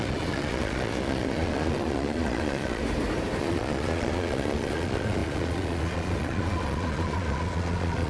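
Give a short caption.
CSX mixed freight train passing close by: the steady, loud noise of freight cars rolling along the rails.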